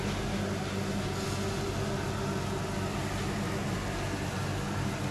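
Steady low motor hum under an even hiss, unchanging throughout.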